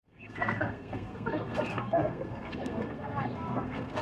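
Birds chirping in short repeated calls, with a woman's voice asking "where" about one and a half seconds in.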